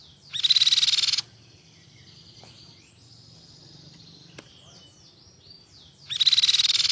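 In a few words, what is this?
babbler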